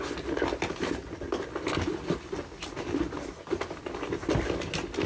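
Tools clicking and knocking against each other and rustling in the pockets of a soft-sided tool bag as a hand slots a hot glue gun back into place and rummages for the next tool. The knocks come irregularly, the loudest about four seconds in.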